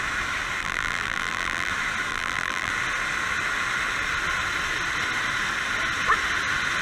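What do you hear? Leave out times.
Shallow rocky forest stream rushing over stones, a steady rush of water, with a couple of brief faint sounds over it.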